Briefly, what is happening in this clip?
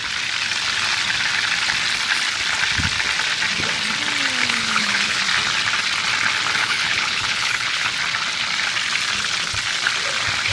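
Breaded chicken pieces deep-frying in hot oil in a stainless steel pot: a steady, even sizzle of bubbling oil. A few faint knocks come from metal tongs and a wire skimmer against the pot as the pieces are turned and lifted out.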